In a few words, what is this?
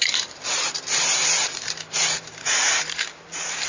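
spray can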